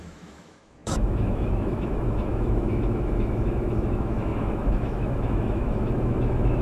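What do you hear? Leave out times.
A sudden loud crash.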